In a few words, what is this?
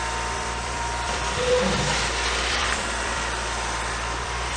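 tractor engine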